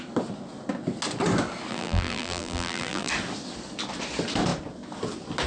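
About five separate knocks and thumps, the loudest about one and a half seconds in: packages of bread and groceries being handled and set down on a wooden table.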